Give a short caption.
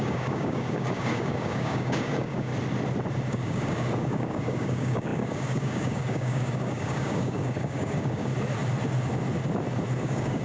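Passenger train running along the line.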